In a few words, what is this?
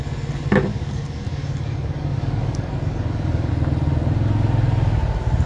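motorbike engine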